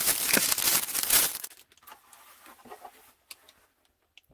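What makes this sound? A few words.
plastic wrap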